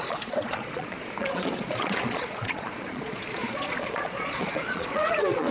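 Riverside outdoor ambience: water lapping, with scattered chirps, clicks and short gliding calls from wildlife.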